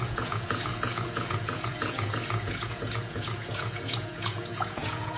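Milk poured in a steady stream into a hot butter-and-flour roux in a steel saucepan, with a wire whisk stirring and ticking rapidly against the pan, several clicks a second.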